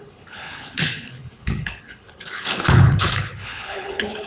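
Screwdriver turning a screw in the metal end bracket of a mixer-grinder's universal motor, with small metal clicks and scrapes and a louder knock about two and a half seconds in.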